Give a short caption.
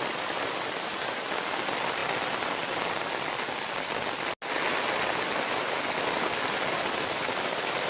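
Heavy downpour falling steadily on open water and trees, a dense, even hiss of rain.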